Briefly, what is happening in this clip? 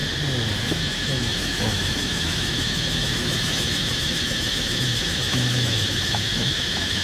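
Steady, high-pitched insect chorus droning without a break.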